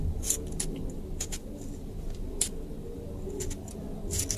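A fork pricking a peeled raw potato, a run of irregular sharp clicks as the tines stab in, over a low steady background hum.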